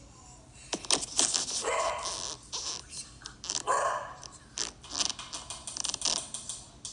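A dog barking: two longer barks about two seconds apart, with shorter ones among them, over light clicking.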